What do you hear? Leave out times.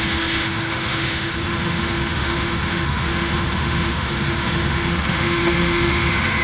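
Handheld die grinder running with a steady whine while its bit grinds out a port in a Homelite Super XL-130 chainsaw cylinder.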